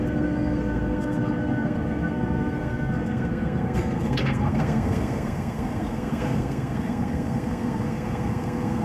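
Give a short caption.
Lille VAL rubber-tyred automated metro train running through a tunnel, heard from on board: a steady rumble of the running gear with the whine of the traction motors, and a couple of sharp knocks.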